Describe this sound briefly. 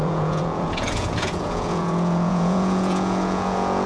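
Toyota MR2 race car's four-cylinder engine heard from the cockpit, pulling hard at high revs.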